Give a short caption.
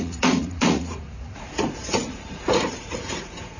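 A steel chisel is driven into the thin tin-plate side of a square cooking-oil tin, cutting it open against a brick braced inside. Each blow is a sharp metallic knock with a short ring.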